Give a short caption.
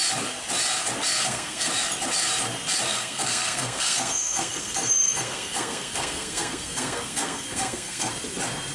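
Steam locomotive No. 89, a Canadian National 2-6-0, under way, its exhaust chuffing in a regular rhythm over a steady hiss of steam.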